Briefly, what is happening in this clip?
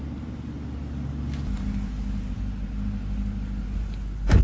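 Mid-engine V8 of a C8 Chevrolet Corvette idling steadily.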